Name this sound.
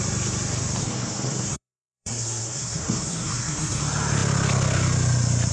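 vehicle engine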